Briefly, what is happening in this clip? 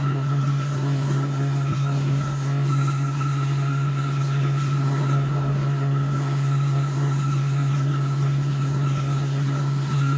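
Facial tissue single-pack wrapping machine running: a steady low mechanical hum with a constant high whine over it, unchanging throughout.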